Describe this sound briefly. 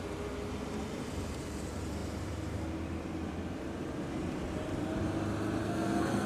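Road traffic heard from a moving car.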